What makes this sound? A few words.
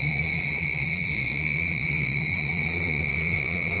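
insects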